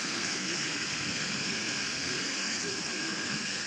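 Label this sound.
hiss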